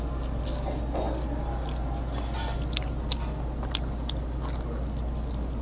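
A person chewing a mouthful of garlic naan topped with curry chicken close to the microphone: irregular wet mouth clicks and smacks over a steady low hum.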